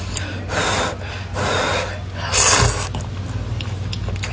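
A person slurping noodles, three separate slurps a little under a second apart, the last one the loudest.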